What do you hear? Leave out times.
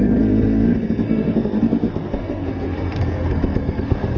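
Fuel-injected two-stroke (TPI) enduro motorcycle being ridden off-road: the engine revs up in repeated bursts under throttle and drops back between them.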